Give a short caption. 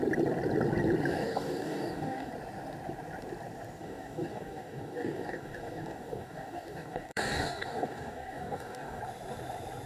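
Muffled underwater noise with a scuba diver's exhaled bubbles from a regulator, surging several times as gurgling rushes.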